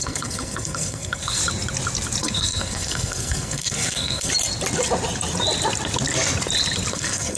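White wine poured from a glass bottle into a metal cooking pot, trickling and splashing into the liquid already in it, with a fast run of small ticks for the first few seconds and one sharp click midway.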